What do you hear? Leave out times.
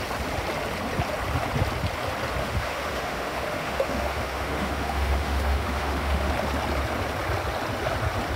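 Shallow, rocky creek flowing and trickling over stones in a steady rush of water, with occasional low rumbles.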